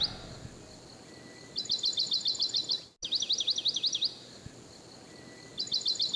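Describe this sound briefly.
Songbird calling.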